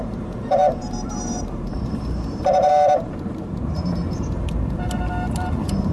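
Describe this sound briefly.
Vehicle horns honking in city street traffic.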